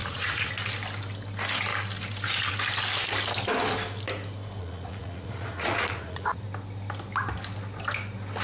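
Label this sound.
pouring water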